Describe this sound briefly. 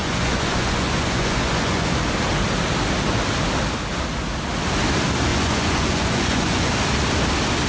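Waterfall of heavy white river water pouring over a broad ledge into a churning pool: a steady, even rush of falling water.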